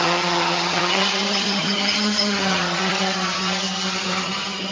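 Large camera octocopter drone hovering, its eight electric motors and propellers making a loud, steady buzz whose pitch wavers slightly. It grows a little fainter toward the end.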